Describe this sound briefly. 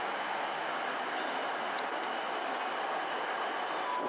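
Class 150 Sprinter diesel multiple unit running as it moves through the platform, a steady engine and wheel noise.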